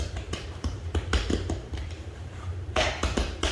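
Hands patting and pressing biscuit dough flat on a pastry mat: a string of soft, irregular taps, with a louder knock a little after two and a half seconds in.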